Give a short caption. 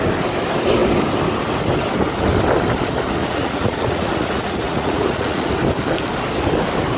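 River water rushing steadily through a dam gate, with wind on the microphone.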